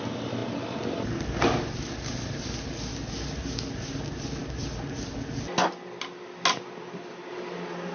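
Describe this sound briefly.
Chopped onion and red bell pepper sizzling in a frying pan while being stirred, with light spatula scrapes and taps.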